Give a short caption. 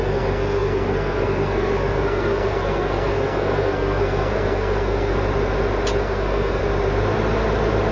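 Bobcat skid-steer loader's diesel engine running steadily under load while its hydraulic auger bores a post hole.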